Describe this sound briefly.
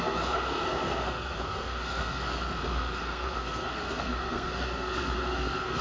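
JR local electric train running at a steady speed, heard from inside the passenger car: a continuous rumble and hum of the running gear.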